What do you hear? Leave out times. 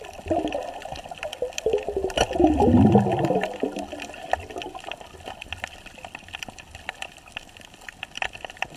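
Water gurgling and bubbling underwater, heard through an action camera's waterproof housing.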